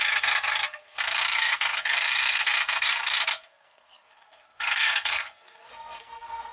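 Steel tape measure rattling as its blade slides through the case, in two long pulls of about two seconds each and a short third one about five seconds in.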